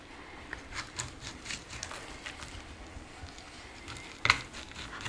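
A fillet knife cutting slices off a piece of smoked meat on a wooden cutting board: faint slicing and scraping with light clicks, and one sharper click near the end.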